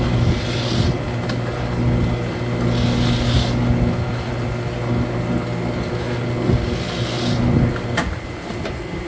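Electric fish-slicing machine with 2 mm blades running with a steady motor hum as fish fillets are sliced, with three short hisses along the way. About seven and a half seconds in it is switched off with a click and the hum stops.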